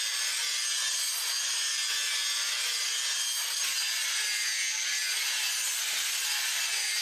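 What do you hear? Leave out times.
Angle grinder grinding the edge of a forged steel sword blade: a steady high whine whose pitch wavers as the disc bites into the metal.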